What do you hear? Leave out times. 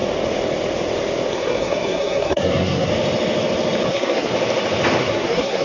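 An engine running steadily, loud and even in pitch.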